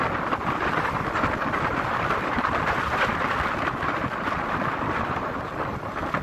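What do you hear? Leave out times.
Wind rushing and buffeting over the microphone of a motorcycle riding at highway speed, with the bike's engine running steadily underneath.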